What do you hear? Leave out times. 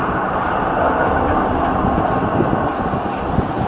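Melbourne Z3-class electric tram pulling away from a stop and running off along the track, its motor and wheel noise with a high whine fading gradually as it draws away.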